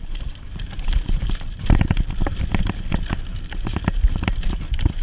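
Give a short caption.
Mountain bike riding fast down a dirt singletrack: a continuous rough noise of the tyres rolling over dirt and roots, with many clicks and knocks from the bike rattling over bumps.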